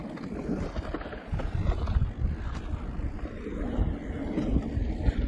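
Giant Reign E+ e-mountain bike rolling fast over a rough dirt singletrack: steady tyre rumble with irregular knocks and rattles as the bike hits bumps, and one sharper thump about four and a half seconds in.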